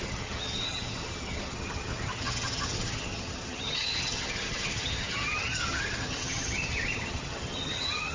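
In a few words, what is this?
insects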